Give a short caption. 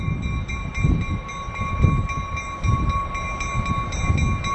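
MBTA push-pull commuter train, a diesel locomotive pushing from the rear, rumbling out of the station and passing close by, with a steady high whine throughout.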